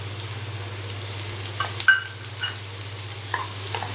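Diced carrots and onions frying in oil in a nonstick kadai while a wooden spatula stirs them, scraping and knocking against the pan. A handful of sharp knocks come from about two seconds in, the loudest just after two seconds, over a steady low hum.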